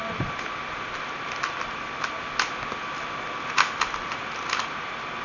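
Rubik's cube being turned by hand during a timed solve: scattered light plastic clicks and clacks, with a duller knock about three-quarters of half a second in. A steady faint high whine and hiss sit underneath.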